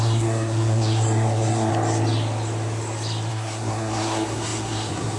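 A steady low motor hum, with short faint hissing sounds repeating about twice a second over the first half.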